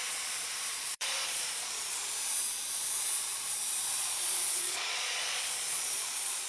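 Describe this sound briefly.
Stick welding.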